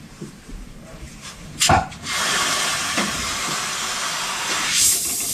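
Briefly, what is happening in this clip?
Oxy-acetylene brazing torch hissing as gas rushes through the tip.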